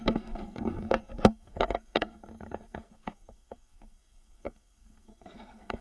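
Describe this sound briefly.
Handling noise of walking over grass to an RC truck and working on it.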